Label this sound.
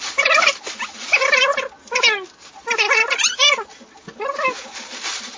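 voice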